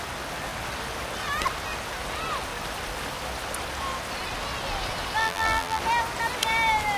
20211013 RiuBesòsCanZam Traffic Nature Humans Water Complex Chaotic
Urban Ambience Recording at Besòs River by the riverbank, opposite Can Zam, Barcelona, October 2021. Using a Zoom H-1 Recorder.
Traffic, Nature, Humans, Complex, Water, Chaotic